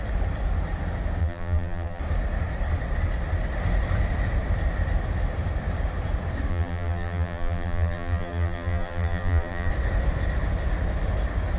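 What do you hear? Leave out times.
Twin ALCO WDM-3A diesel locomotives running at low power as they creep forward to couple onto a train. Their engines make a steady, deep rumble with a thin high whine above it.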